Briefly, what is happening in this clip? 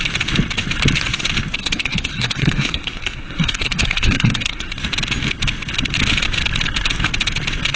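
Mountain bike descending a rough dirt trail at speed: tyres running over dirt and roots, with many short rattles and clatters from the chain and frame over the bumps.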